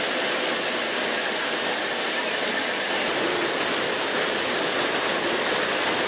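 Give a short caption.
Steady rushing hiss of a servo-hydraulic four-post road-simulator rig running, with no separate knocks or clanks.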